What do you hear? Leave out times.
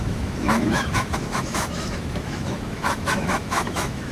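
A knife slicing through a soft, fibrous banana trunk, in quick runs of three to six short cutting strokes with brief pauses between the runs.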